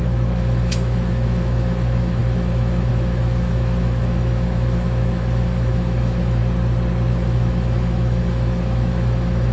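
Steady low background hum, with a single sharp click about half a second in.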